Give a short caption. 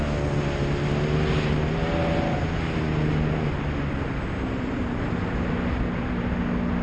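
Motorcycle engine at track pace. Its note climbs under acceleration and falls away under braking several times.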